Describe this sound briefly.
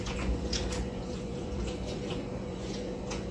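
Eating by hand.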